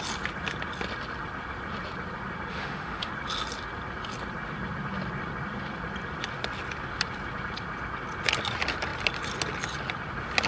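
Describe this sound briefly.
Wavy potato chips crunching as they are bitten and chewed, with the crinkle of the foil chip bag.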